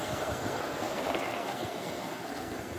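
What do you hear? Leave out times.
Small sea waves washing over shallow water, with wind buffeting the microphone.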